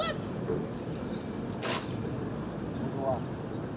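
A vehicle rolling slowly over a steady outdoor background, with scattered voices and one short, sharp knock about two seconds in.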